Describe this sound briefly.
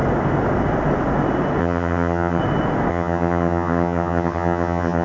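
Steady background noise, an even hiss and rumble with no speech, holding one level throughout.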